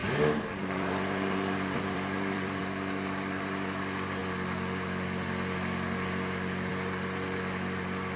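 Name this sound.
car exhaust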